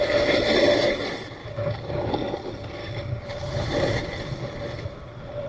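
Skis swishing and scraping across snow through a series of turns: three swelling swooshes, the first and loudest near the start, the others in the middle, then a quieter glide.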